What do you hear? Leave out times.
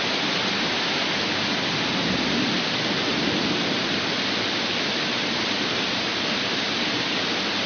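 Heavy tropical rain pouring down in a steady hiss.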